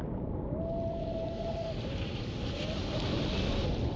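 Ocean water churning and sloshing against a surf camera in the lineup, with a low rumble, and a breaking wave's hiss of whitewater and spray rising about a second in and building towards the end. A thin wavering tone rides over it.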